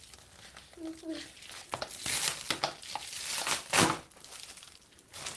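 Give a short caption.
Paper and plastic packaging rustling and crinkling as a padded envelope and tissue-paper wrapping are handled, in uneven bursts.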